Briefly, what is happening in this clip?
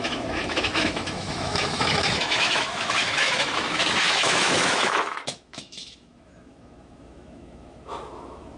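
LEGO train running on plastic track: a steady high motor whine with irregular clicking and clattering of wheels and plastic parts.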